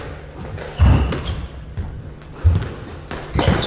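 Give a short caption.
Squash rally.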